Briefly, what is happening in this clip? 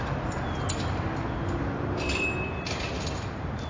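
Metal chain-link gate and latch clanking several times as it is worked, some clanks ringing briefly, over a steady outdoor background hum.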